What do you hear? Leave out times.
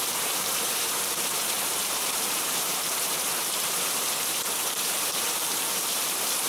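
Steady rain falling, a soft, even hiss of rain.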